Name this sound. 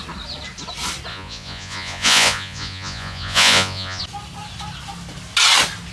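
hoe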